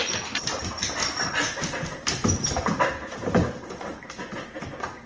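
A border collie's paws pattering about, with irregular clicks and scuffles, growing quieter toward the end.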